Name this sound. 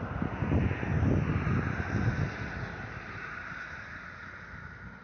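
wind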